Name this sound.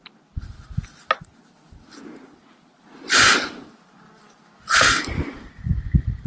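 breathing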